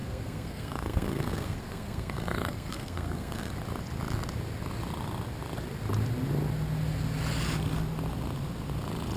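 British Shorthair cat purring while being stroked, a steady low rumble that grows a little louder about two-thirds of the way through.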